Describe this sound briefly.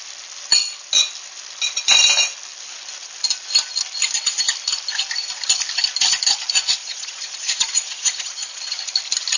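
A coiled wire whisk stirring cornstarch slurry in a glass bowl.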